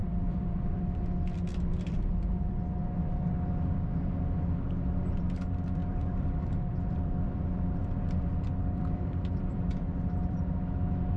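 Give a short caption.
Volvo FH 540 truck's 13-litre straight-six diesel running steadily at cruise, with road rumble, a faint steady whine and scattered light clicks.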